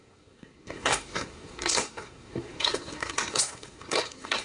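Hands squeezing and kneading a thick butter slime, giving a string of irregular sharp clicks and pops. They start about a second in.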